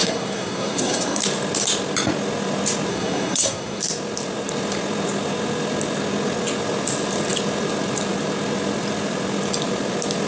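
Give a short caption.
Cooked crab shells being cracked and picked apart by hand while eating.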